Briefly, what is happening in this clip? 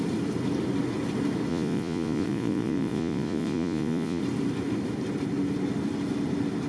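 Grimme Ventor 4150 self-propelled potato harvester lifting potatoes, with a Fendt 936 Vario tractor and trailer running alongside. Engines and conveyors make a steady drone that slowly fades as the machines pull away.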